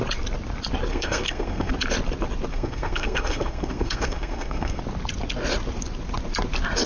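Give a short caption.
Close-miked eating sounds: a person chewing and biting food, with irregular sharp crunches and clicks and a few longer, louder mouth noises.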